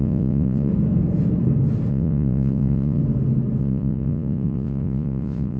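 Steady low rumble of road and engine noise inside a moving car's cabin, gradually getting quieter toward the end.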